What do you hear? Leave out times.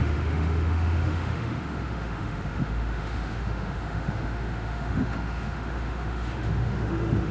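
Heavy vehicle engines running steadily with road traffic noise, heard through a phone's microphone.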